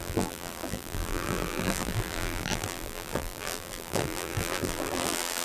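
A tall cardboard guitar shipping box being carried and handled: scattered light knocks and taps, then a louder scraping rustle of cardboard near the end as the box is stood upright.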